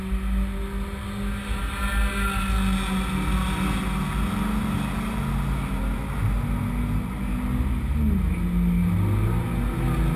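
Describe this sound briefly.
A car's engine running at low revs while the car rolls slowly, its pitch drifting up and down with the throttle over a steady low rumble.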